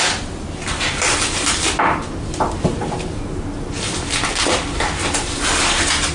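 Plastic film wrap on a packaged raw steak being slit with a knife and peeled off its plastic tray: irregular crinkling rustles, with two sharper crackles, one just after the start and one about one and a half seconds in.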